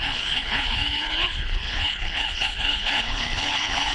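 Radio-controlled off-road cars racing on a dirt track, their motors revving up and down in quick, repeated rises and falls.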